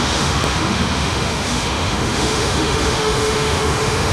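Jet engines of a taxiing Icelandair twin-engine narrow-body airliner, running at low thrust with a steady rushing noise. A steady whine joins in a little after halfway.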